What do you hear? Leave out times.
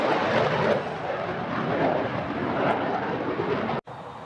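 Loud roar of a Royal Malaysian Air Force F/A-18D Hornet's twin turbofan engines as the jet manoeuvres during a display.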